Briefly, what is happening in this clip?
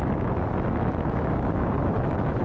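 Steady rushing of wind over a microphone during a paraglider flight, loud and unbroken.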